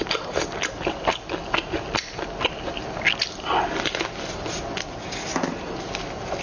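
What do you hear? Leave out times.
Close-miked eating sounds: chewing with wet, crackly mouth noises and many small clicks and smacks as a chili-oil-dipped roll is eaten.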